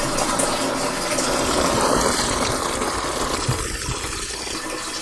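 Red wine siphoning through a tube and pouring into a plastic bucket: a steady liquid trickle that eases slightly toward the end. The clear wine is being racked off the yeast sediment.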